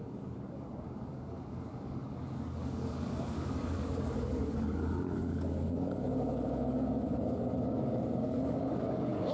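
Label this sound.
car engine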